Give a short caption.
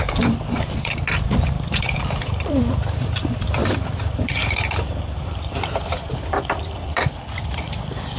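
Chopsticks and dishes clicking and clinking as food is picked from plates and a tabletop grill pan.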